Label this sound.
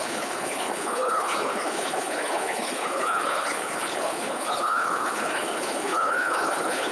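bird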